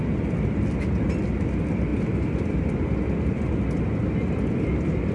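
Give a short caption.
Steady airliner cabin noise: the low, even roar of the jet engines and airflow, with a few faint clicks over it.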